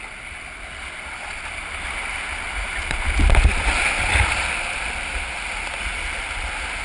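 Whitewater rapids rushing around a kayak, the noise swelling towards the middle. A few sharp knocks and splashes come a little past halfway.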